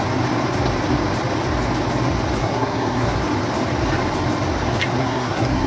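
Steady whooshing kitchen background noise, with two light metallic clicks about four and a half and five and a half seconds in as a steel spatula touches the iron tawa.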